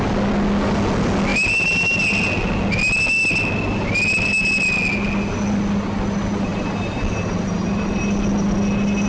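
Three short, shrill whistle blasts, each about a second long, over the steady rumble and hum of a passenger train at a station platform.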